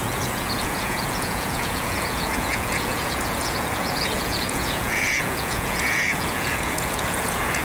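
Ducks quacking twice, two short calls about a second apart, over a steady rushing background noise.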